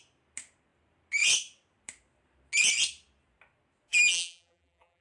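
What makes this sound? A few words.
lovebird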